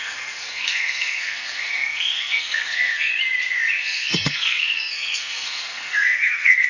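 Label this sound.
birds, water tap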